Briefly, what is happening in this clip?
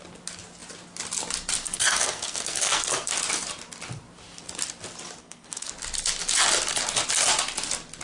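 Foil trading-card pack wrappers being torn open and crinkled, with the cards inside handled, in several faint bursts of rustling separated by short pauses.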